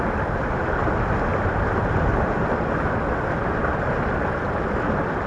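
Steady wind rumble on the microphone, mixed with the even rush of river water.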